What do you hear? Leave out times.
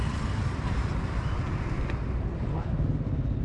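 Roadside traffic noise: a steady low rumble with vehicles passing.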